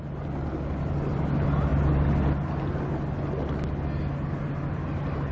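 Steady engine drone with a constant low hum and rumble under a rush of noise, fading in over the first couple of seconds and then holding level.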